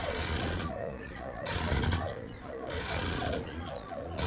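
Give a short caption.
Hammock swinging back and forth.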